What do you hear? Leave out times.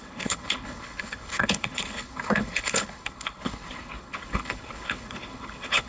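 Stones knocking and scraping against one another as they are handled and set into a dry stone wall: irregular sharp clacks with rubbing between them.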